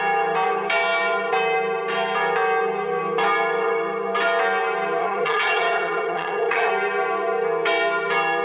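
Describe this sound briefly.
Swinging church bells of a five-bell peal tuned diatonically in E-flat, ringing together in a full peal.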